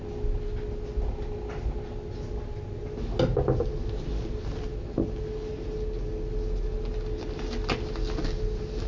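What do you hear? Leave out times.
Kitchen handling noises on a plastic cutting board: scattered light clicks.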